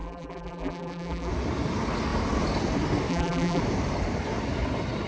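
East Midlands Railway passenger train passing over the level crossing: a rumble of wheels on rail that swells to a peak midway and then fades as it goes by.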